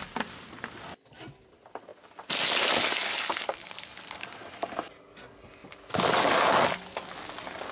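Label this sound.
crushing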